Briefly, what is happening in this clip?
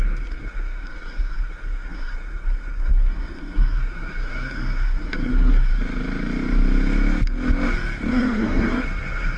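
Enduro motorcycle engine riding off-road, its revs rising and falling repeatedly as the throttle is worked, with occasional sharp knocks and clatter from the bike over rough ground.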